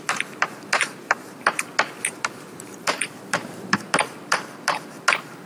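Chalk writing on a blackboard: the stick taps and clicks against the board with each stroke, a quick irregular series of sharp ticks, about two or three a second.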